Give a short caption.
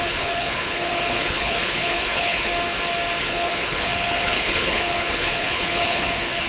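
Model airplane's motor and propeller heard from its onboard camera, over heavy wind rush.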